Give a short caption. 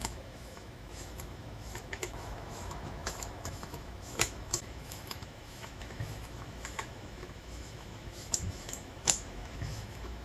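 Photocards being slid into plastic card sleeves and handled.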